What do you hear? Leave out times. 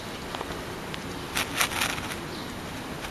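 Steady outdoor background hiss and hum with faint, scattered high chirps.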